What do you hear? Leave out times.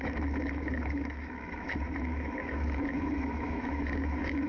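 Wind rumble and riding noise on a camera carried on a mountain bike over a rough, rocky singletrack, with many small knocks and rattles from the bumps in the trail.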